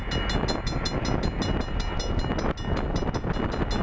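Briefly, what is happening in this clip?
Wind buffeting the microphone over the sound of a distant approaching train.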